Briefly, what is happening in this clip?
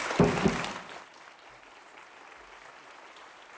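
A large crowd applauding at length after a speech.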